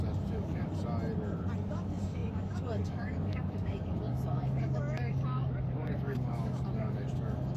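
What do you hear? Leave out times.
Car cabin at highway speed: steady low rumble of road and engine noise, with faint indistinct voices underneath.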